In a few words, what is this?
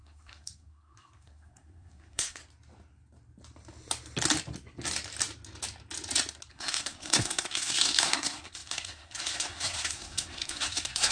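shrink-wrap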